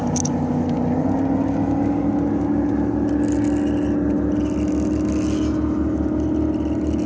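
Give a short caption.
An engine running steadily under load with an even low pulsing.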